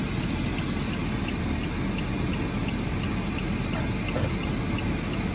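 Cabin noise of a Toyota Tundra pickup driving slowly: a steady low rumble of engine and road, with a faint, quick regular ticking of about three ticks a second.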